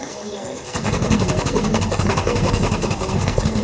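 Wax crayon scribbling on paper, colouring in a small square with rapid back-and-forth strokes that start about a second in.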